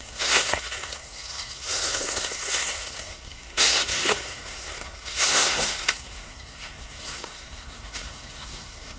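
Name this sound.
dry leaves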